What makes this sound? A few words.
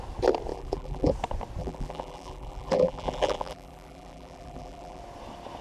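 knocks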